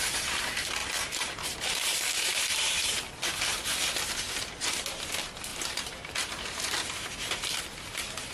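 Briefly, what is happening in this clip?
Parchment baking paper rustling and crinkling as it is handled and folded around baguette loaves on a metal baguette tray, with a few light knocks.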